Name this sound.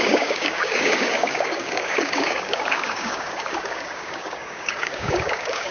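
water splashing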